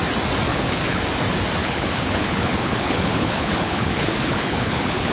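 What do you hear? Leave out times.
Waterfall plunging onto rocks and into a pool: a steady rush of falling water.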